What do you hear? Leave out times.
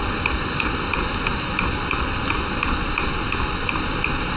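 A felt-tip marker's tip ticking on paper as short lines are drawn from dot to dot.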